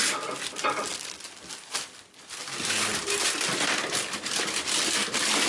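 Plastic packaging bag crinkling and rustling as it is handled and pulled open. It comes in short bursts at first, then runs steadily louder in the second half.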